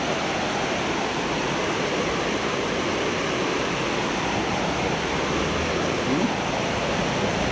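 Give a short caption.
Rushing mountain river whitewater: a loud, steady rush of water.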